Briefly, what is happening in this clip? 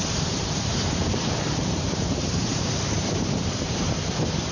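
Wind buffeting the microphone over the steady rush of a moving boat's wake churning past the hull.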